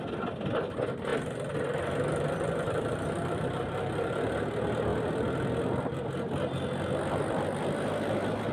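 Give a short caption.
Mahindra tractor's diesel engine running steadily under way, heard close up from the driver's seat.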